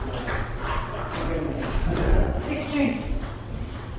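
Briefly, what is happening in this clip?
Table tennis rally: the ball clicking off the paddles and bouncing on the table in quick, repeated sharp ticks.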